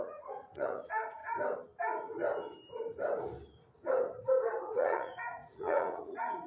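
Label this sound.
dog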